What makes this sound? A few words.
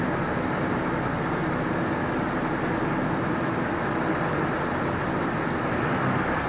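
ferry engine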